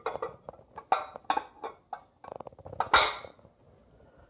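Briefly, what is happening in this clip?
Aluminium adapter plate being worked onto the dowel pins at the back of a Honda V6 block: a string of metal clinks and knocks.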